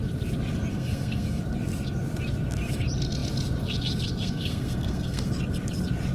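Outdoor background: a steady low drone with a faint steady whine over it, and scattered short high chirps and scratches.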